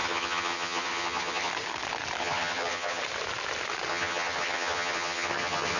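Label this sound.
rain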